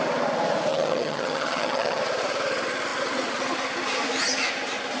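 A steady low mechanical drone, like a running engine, with a faint high, falling squeal about three and a half seconds in.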